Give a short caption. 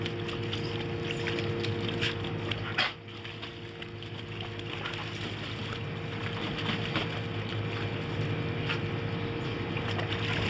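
A dog wading and pawing in a water-filled plastic kiddie pool: water splashing and sloshing around its legs, in uneven bursts.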